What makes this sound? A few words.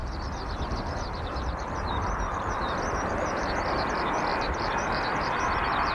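jet airliner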